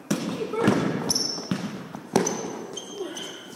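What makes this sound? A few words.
ball impacts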